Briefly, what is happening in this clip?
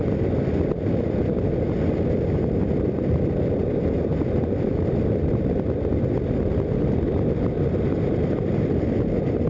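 KTM motorcycle cruising at steady speed, its engine buried in a loud, steady low rush of wind buffeting the bike-mounted camera's microphone.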